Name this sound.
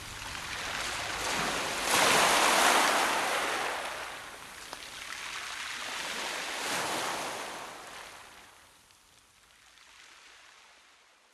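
waves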